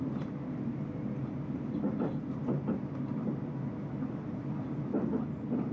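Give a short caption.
Steady running rumble of a passenger train in motion, heard from inside a carriage.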